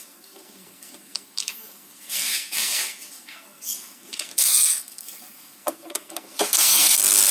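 Light clicks and rustles as small screws are handled against the plastic base of a robot vacuum, then a cordless electric screwdriver whirs for about a second near the end, driving in a small screw.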